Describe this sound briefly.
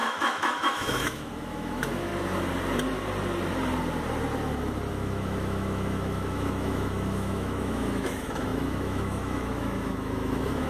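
Komatsu 25 propane forklift engine being started.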